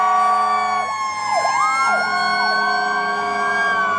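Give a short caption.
Fire truck sirens and air horn. A siren yelps quickly.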